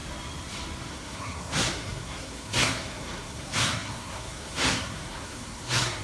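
Norfolk & Western 611, a J-class 4-8-4 steam locomotive, exhausting in slow, evenly spaced chuffs about one a second as it works a heavy train at low speed, over a steady hiss of steam.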